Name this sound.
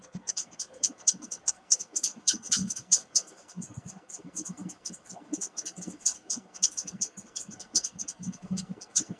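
clicks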